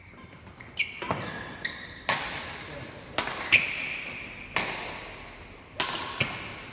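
Badminton rally: rackets hitting the shuttlecock in sharp cracks about a second apart, six or seven hits, echoing in a large hall. Short squeaks of court shoes come in between the hits.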